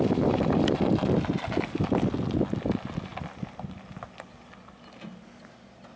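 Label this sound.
wind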